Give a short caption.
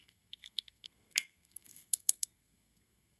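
Plastic lipstick tubes and caps being handled close to the microphone.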